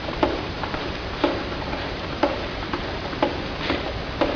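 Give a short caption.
Footsteps walking along a narrow tunnel's hard floor.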